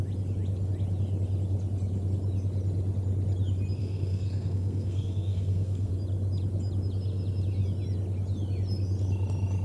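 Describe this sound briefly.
A steady low hum under many short, high bird chirps and calls scattered throughout.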